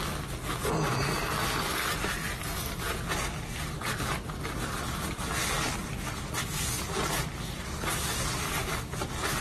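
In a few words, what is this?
paper napkin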